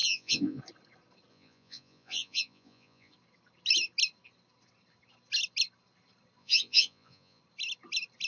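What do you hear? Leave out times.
Scarlet-chested parakeets chirping.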